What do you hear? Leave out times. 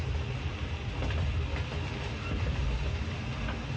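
Small zoo passenger train, the Safari Train, running along its track, heard from aboard one of its cars: a steady low rumble of wheels on rails, with occasional clacks.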